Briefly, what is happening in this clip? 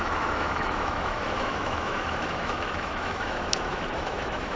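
Model VIA Rail F40PH diesel locomotive and stainless-steel passenger cars rolling past.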